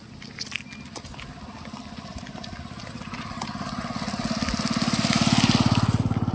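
A motorcycle approaches and passes close by, its engine growing louder to a peak about five and a half seconds in, then fading quickly.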